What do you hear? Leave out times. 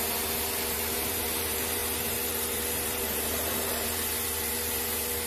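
Pressure washer running, its jet spraying onto concrete paving slabs: a steady hiss over the machine's even hum.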